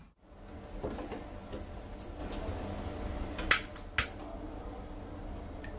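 Gas stove burner being lit: two sharp igniter clicks about half a second apart, after faint light clatter.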